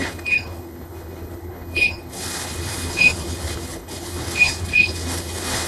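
CNY E900 embroidery machine's control panel giving short, high key-press beeps as its touchscreen is tapped, five in all, two of them close together near the end. A steady low hum runs underneath.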